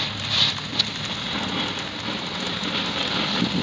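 Oxy-fuel cutting torch hissing steadily as it cuts through steel plate, with a few louder puffs in the first second.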